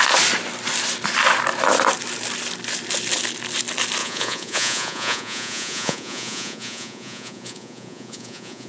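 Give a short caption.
A paper instruction leaflet and the clear plastic wrap around Beyblade parts crinkling as they are handled.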